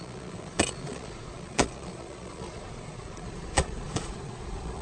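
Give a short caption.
Hatchet blows chopping into a mass of tree roots blocking a sewer.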